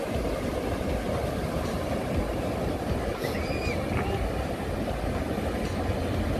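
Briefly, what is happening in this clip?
Steady rush of surf breaking along a sandy beach, mixed with wind rumbling on the microphone.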